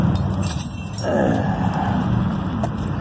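Steady low rumble of highway traffic nearby. About a second in, a louder sound falls in pitch over it.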